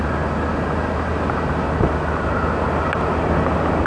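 Steady rushing noise of heavy rain with the low rumble of a distant twin-jet airliner's engines at takeoff power on its roll down a wet runway, rising slightly toward the end. A few sharp ticks, the loudest about three seconds in.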